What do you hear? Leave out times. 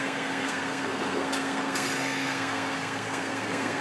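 Packing-line machinery running with a steady hum as a bin tipper tilts a harvest container.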